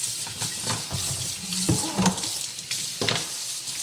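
Pull-down kitchen faucet running into a stainless steel sink while a dish brush scrubs, with a few sharp clunks against the sink.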